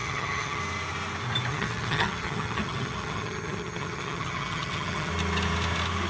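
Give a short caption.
Fiat-Hitachi wheeled excavator's diesel engine running steadily under working load, with hydraulic whine as the boom digs and swings.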